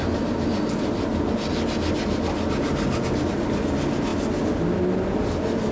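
A long sushi knife drawn through a block of raw tuna loin, making soft rubbing strokes against the flesh, over steady background noise.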